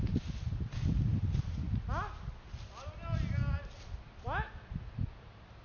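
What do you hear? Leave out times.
Footsteps and rustling through dry brush and tall grass.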